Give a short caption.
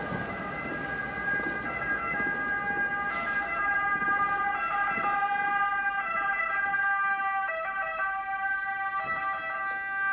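Two-tone sirens of fire-service vehicles sounding steadily, each stepping back and forth between two pitches.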